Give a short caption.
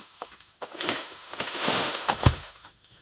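Oil palm fronds rustling and tearing as a ripe fruit bunch is cut loose with a long harvesting pole, in two long noisy bursts.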